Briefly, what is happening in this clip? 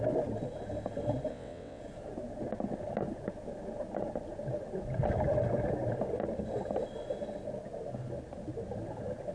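Divers' breathing heard underwater.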